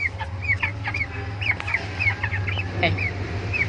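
Young white broiler chickens peeping, short falling chirps about three a second, over a steady low hum.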